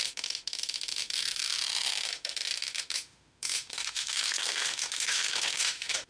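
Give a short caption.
Thin plastic wrapper being torn and peeled off a plastic toy capsule ball by hand.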